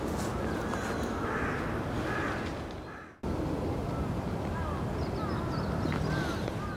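Outdoor bird ambience: many short bird calls over a steady background hush. The sound fades out about halfway through and starts again abruptly at a cut between recordings.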